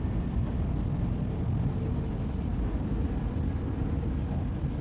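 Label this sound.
wooden cabinet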